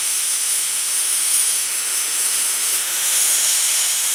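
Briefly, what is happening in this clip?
Oxy-fuel cutting torch cutting 16-gauge sheet steel.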